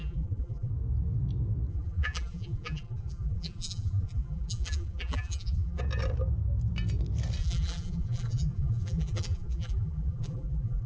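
A homemade spatula stirring and scraping meatballs and onions in a Trangia 27 camping pan, with irregular clinks and scrapes against the metal over a steady low rumble.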